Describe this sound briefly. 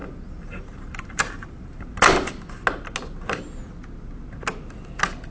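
Irregular small metallic clicks and taps of thin pliers working a nut on the carriage of a 1920s Monroe mechanical calculator.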